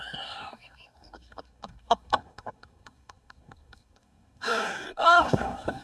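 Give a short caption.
A man laughing hard and breathlessly: wheezy, gasping laughter.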